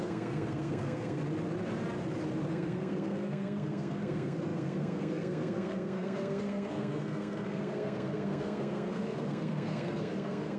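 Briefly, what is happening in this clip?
A pack of BriSCA F2 stock cars racing, several engines running at once, their notes overlapping and rising and falling as the drivers rev up and lift off around the oval.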